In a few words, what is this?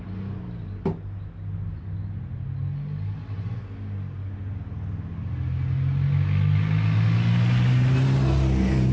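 car engine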